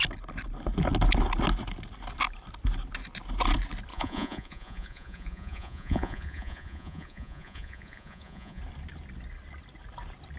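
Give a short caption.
Raw underwater camera audio.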